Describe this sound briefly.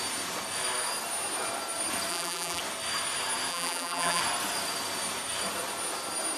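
Handheld vacuum cleaner running with a steady high motor whine while its nozzle is held against a puppy's thick fur.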